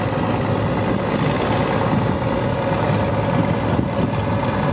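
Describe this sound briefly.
John Deere tractor's diesel engine running steadily as it drives along a field track, a constant drone with a steady hum on top.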